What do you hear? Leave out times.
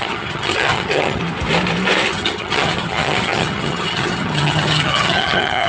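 Plastic snack packaging crinkling and rustling as groceries are handled and unpacked.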